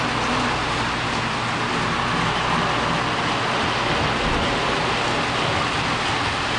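Model railroad freight train running on the layout track: a steady hissing rumble of wheels and motors with a faint low hum underneath.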